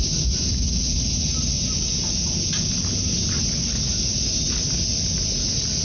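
Steady outdoor background: an even high hiss over a low rumble, with one sharp click about three seconds in and a few faint ticks after it.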